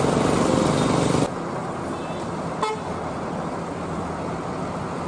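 Bus engines running amid busy traffic noise at a bus terminal, with one short vehicle-horn toot about three seconds in. The noise is louder for the first second and a half, then drops to a steadier level.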